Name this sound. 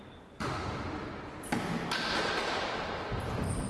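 volleyball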